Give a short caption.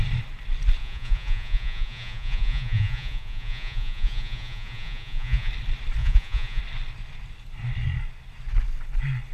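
Mountain bike riding fast down a dirt trail, with wind buffeting the handlebar camera's microphone. Irregular knocks and rattles come from the bike going over roots and bumps, over a steady high whir.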